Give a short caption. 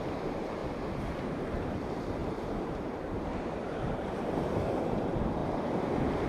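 Surf breaking on a sandy shore in strong wind, with wind buffeting the microphone. The wind and surf swell louder.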